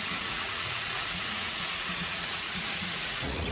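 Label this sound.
sizzling meat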